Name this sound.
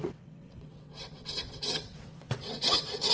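coping saw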